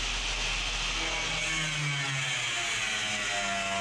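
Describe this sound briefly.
A grinder with a cutting wheel cuts through the steel quarter panel of a 1962 Chevrolet Impala. Its whine dips and rises as the wheel is loaded.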